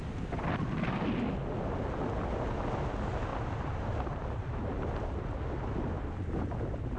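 Wind buffeting an action camera's microphone on a mountain bike riding fast down a dirt trail: a loud, steady rumble, with a short stretch of rattling from the bike over rough ground about half a second in.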